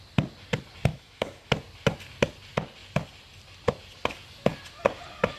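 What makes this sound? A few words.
chopping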